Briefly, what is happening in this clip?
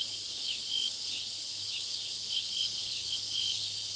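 Crickets chirping at night.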